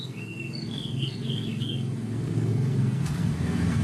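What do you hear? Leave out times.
Oriental magpie-robin singing in short bursts of quick whistled and chattering notes, with pauses between phrases.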